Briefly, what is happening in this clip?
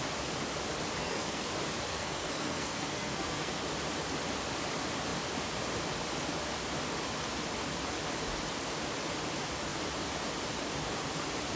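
Mountain valley stream flowing: a steady, even wash of water.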